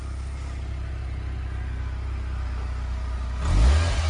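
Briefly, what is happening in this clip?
BMW E46's M43 1.8-litre four-cylinder engine held at high revs while the rear tyres spin in a skid.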